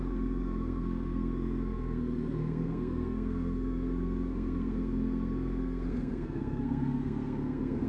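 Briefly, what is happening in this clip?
Kawasaki Z900's inline-four engine running as the bike is ridden at a gentle, steady pace, still coming up to operating temperature.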